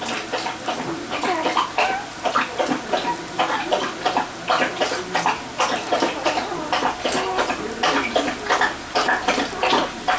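Two-day-old golden retriever puppies squeaking and grunting briefly a few times as they wriggle in a pile, amid many small clicks and smacking sounds.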